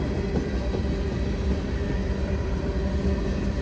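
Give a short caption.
Freight train cars rolling past: a steady, loud rumble of steel wheels on the rails.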